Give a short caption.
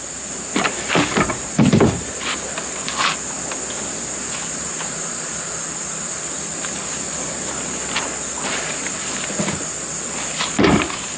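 A few sharp knocks and some rubbing as a small mower tire.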